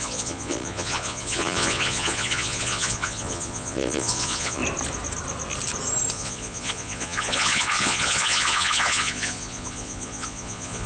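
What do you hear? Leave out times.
Water and ice sloshing and splashing in a steel bowl in several bursts as mud crabs are washed by hand.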